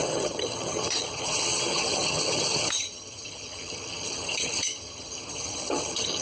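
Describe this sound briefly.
Ginger strips frying in hot oil in a nonstick frying pan, a steady sizzle while they are stirred. Sharp clicks and knocks of a utensil against the pan come now and then.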